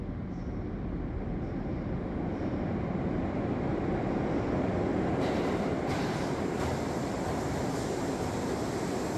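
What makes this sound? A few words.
subway train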